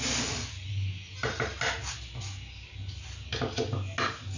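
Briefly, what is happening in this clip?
Irregular light metal clicks and scraping of a screwdriver working the cover bolts on a ceiling fan motor housing, with the housing handled on the table.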